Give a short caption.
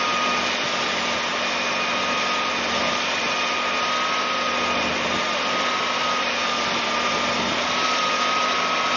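Six-cylinder International Harvester UDT-466 turbo diesel of a 1979 Galion T-500M motor grader running steadily, with high-pitched whines over the engine noise.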